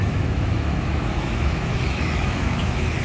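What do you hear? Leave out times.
Steady road traffic: cars and motorcycles passing on a busy city street, a continuous low rumble of engines and tyres.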